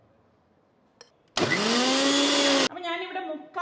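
Electric mixer grinder run in one short pulse of just over a second: the motor's whine rises quickly, holds, and cuts off, grinding spices into powder. A small click comes just before it starts.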